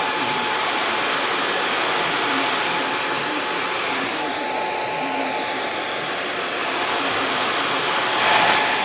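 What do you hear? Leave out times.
Handheld hair dryer blowing steadily on a toy poodle's coat, its motor giving a faint steady whine under the rush of air.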